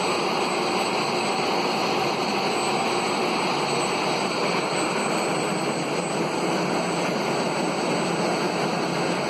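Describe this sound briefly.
Gear hobbing machine running: a steady, loud machine noise of motors and gearing with no clear rhythm, starting abruptly.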